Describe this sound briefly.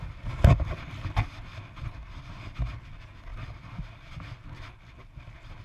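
Steady rumbling and scraping of movement over a packed-snow road.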